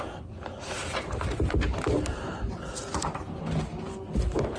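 Pages of a paperback book being turned and handled, with a few short rustles and taps.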